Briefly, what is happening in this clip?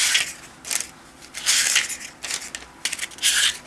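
A clear plastic bag crinkling in irregular bursts as thick batter is scraped into it with a spatula from a glass bowl.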